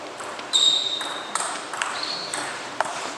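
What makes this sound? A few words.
table tennis ball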